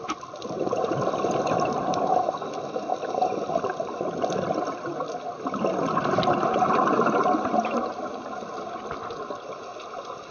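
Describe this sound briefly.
Scuba diver breathing through a regulator, heard underwater.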